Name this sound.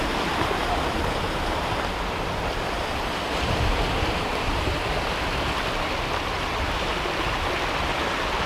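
stream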